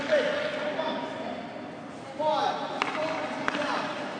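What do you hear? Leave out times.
Sharp cracks of hockey pucks struck off a stick and hitting a goalie's pads, several times, with skates scraping on ice and indistinct voices, all echoing in a large indoor rink.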